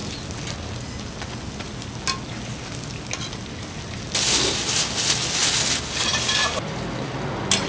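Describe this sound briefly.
Sorghum hotteok frying in shallow oil on a griddle, with a steady sizzle.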